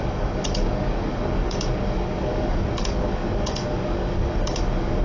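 Computer mouse button clicks, about six of them spaced unevenly, each a quick press-and-release pair, over a low steady electrical hum.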